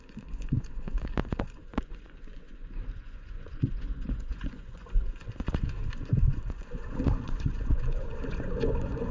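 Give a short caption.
Muffled underwater sound.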